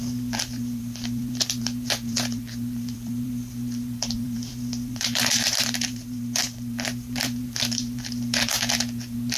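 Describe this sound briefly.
A 3x3 Rubik's cube being turned by hand: irregular sharp clicks as the layers snap round, coming in quick runs with pauses between, over a steady low hum.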